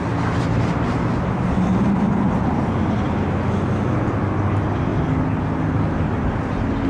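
Steady low mechanical hum with a hiss underneath, even throughout with no distinct events, in the hard-walled bay of a self-serve car wash.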